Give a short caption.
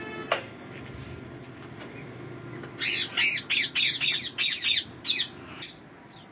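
Indian ringneck parakeets squawking.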